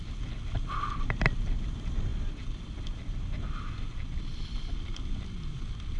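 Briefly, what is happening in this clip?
Wind rushing over the microphone and skis running on packed snow during a downhill run.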